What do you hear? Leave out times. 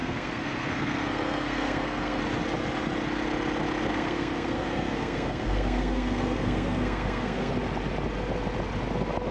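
Yamaha Serow 250's single-cylinder four-stroke engine running while under way, mixed with wind rush on the microphone. The engine note shifts pitch several times as the revs change.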